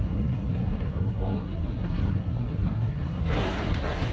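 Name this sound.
swimming splashes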